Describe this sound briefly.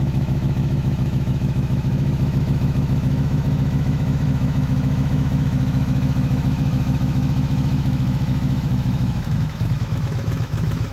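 A 2001 Harley-Davidson V-twin idles with an uneven, pulsing beat, and its cams are audible in the idle.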